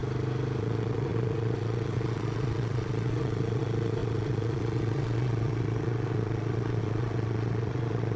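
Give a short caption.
Small motorcycle engine running at a steady speed while being ridden, a constant hum that barely changes.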